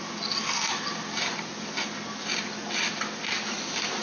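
A crisp crunch as teeth bite into a slice of raw red bell pepper coated in a crust of old Nutella, about a second in, followed by faint crunching chews about twice a second.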